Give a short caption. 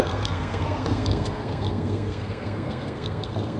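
Road bicycle riding slowly on a concrete road, with steady wind and tyre noise on the bike-mounted camera's microphone.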